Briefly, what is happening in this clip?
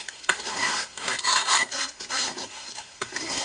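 Steel tongs scraping and clinking against a freshly poured, still-hot aluminum casting and its metal flask while the casting is dug out of the molding sand.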